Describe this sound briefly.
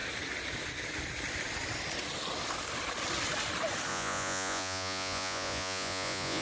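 Steady outdoor background noise: an even wash with a low rumble and no single sound standing out.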